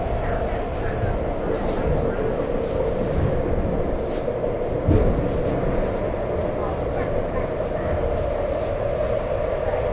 Taipei Bridge - in the MRT train